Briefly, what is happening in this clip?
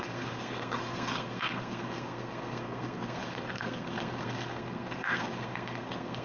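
Origami paper crinkling and crackling under the fingers as a folded paper boat is pulled open and shaped.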